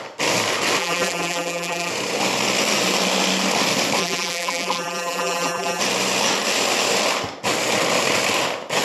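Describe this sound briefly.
Electric stick blender running on its mini-chopper bowl, chopping basil, pine nuts and garlic in olive oil into pesto.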